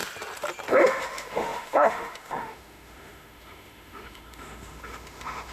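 A dog gives two short barks, about a second and a half and two seconds in.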